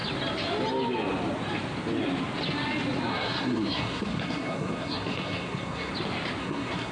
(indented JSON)
{
  "title": "Sakamoto, Otsu, Shiga, Japan - 202006151758 Tenmangu Public Park",
  "date": "2020-06-15 17:58:00",
  "description": "Title: 202006151758 Tenmangu Public Park\nDate: 202006151758\nRecorder: Sound Devices MixPre-6 mk1\nMicrophone: Luhd PM-01Binaural\nLocation: Sakamoto, Otsu, Shiga, Japan\nGPS: 35.080736, 135.872991\nContent: binaural soccer japan japanese boys sports children practice park cars",
  "latitude": "35.08",
  "longitude": "135.87",
  "altitude": "147",
  "timezone": "Asia/Tokyo"
}